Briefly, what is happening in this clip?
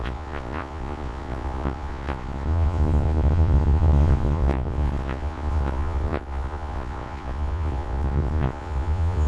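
Wind buffeting the microphone in the open cockpit of a Mercedes SLK 230 Kompressor on the move with its roof down, over its supercharged four-cylinder engine and tyre noise.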